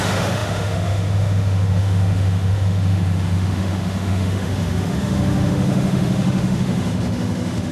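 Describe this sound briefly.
Engines of classic cars, hot rods and custom trucks cruising slowly past one after another, the rumble swelling and fading as each goes by.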